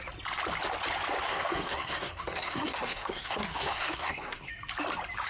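A mud-covered plastic toy gun being washed by hand in water: splashing and sloshing with many quick clicks and knocks of plastic, and a few short squeaks.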